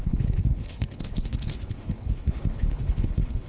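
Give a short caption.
Close-miked ASMR handling sounds: fingers fiddling with and crinkling a small wrapped item against the microphone. There is dense crackling and clicking throughout.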